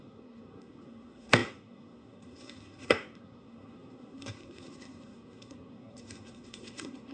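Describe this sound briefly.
A chef's knife cuts bell peppers and mushrooms on a plastic cutting board, giving irregular sharp knocks and taps. A steady low hum runs underneath.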